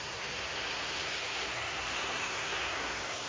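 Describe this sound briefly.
Steam tank locomotive and its coaches running into a station platform, the sound building as it nears.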